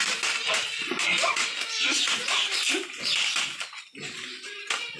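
Fresh leaves rustling and crinkling while grain is scooped and pressed into rolled leaf cones by hand, with many short, uneven clicks and rattles from the grains and leaves.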